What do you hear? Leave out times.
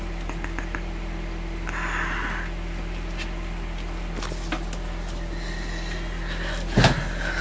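Kittens' claws scrabbling and scratching on a carpeted cat tower and newspaper.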